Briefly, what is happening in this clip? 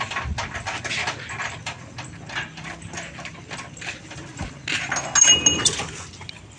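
Irregular knocks and clicks from teak logs being rolled, lifted and set down, over a faint low steady hum.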